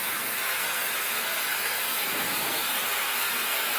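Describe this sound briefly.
Steady hiss of an Airbus A320 flight deck while the airliner taxis, cockpit airflow and engine noise blended into an even rush.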